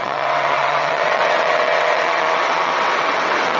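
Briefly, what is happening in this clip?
Inline-four motorcycle engine pulling steadily through the gears' midrange.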